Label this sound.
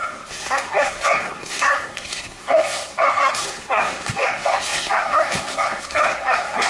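beagle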